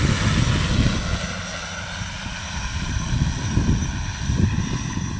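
Six-rotor agricultural sprayer drone's propellers humming steadily in flight as it flies away, under an uneven, gusting low rumble.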